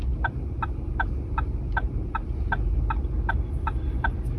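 Car turn-signal indicator ticking evenly, about three ticks a second, over the low rumble of the idling engine.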